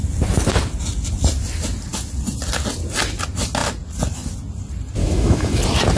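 Light, irregular crackling of footsteps on dry leaves and twigs. About five seconds in it gives way to a softer, even rustle.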